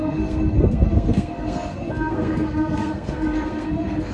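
Hong Kong double-decker tram running along its street tracks, heard from on board. There is a steady pitched hum over a rumbling ride noise, with a cluster of rattles and knocks about a second in.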